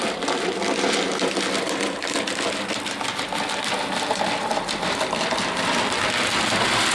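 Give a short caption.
N gauge model train running on the track: the small electric motor whirring, with light clicks from the wheels on the rails.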